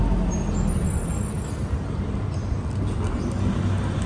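Low rumble of a motor vehicle going past, fading after about two seconds, with a thin high squeal for a second or so near the start.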